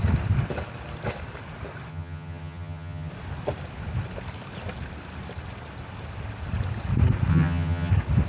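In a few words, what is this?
wind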